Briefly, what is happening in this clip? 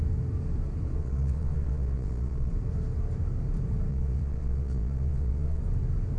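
Cabin noise of an Airbus A350-900 on the ground, heard from a window seat: a steady low rumble of the engines and airframe while taxiing, with a faint steady hum above it.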